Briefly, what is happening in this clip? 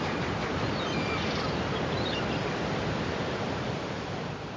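Outdoor ambience: a steady, even wash of noise with a few faint, short bird chirps, fading out gradually.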